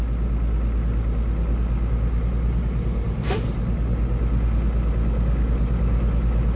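Old dump truck's engine running steadily, heard from inside the cab, as the truck creeps forward in gear with its bed raised to spread the load. A short hiss comes about three and a half seconds in.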